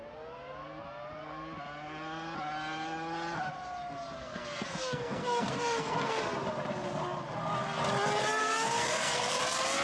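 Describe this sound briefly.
Three-seater Formula 1 car's V10 engine at speed on the circuit, revving up through the gears in steps and dropping pitch on the downshifts.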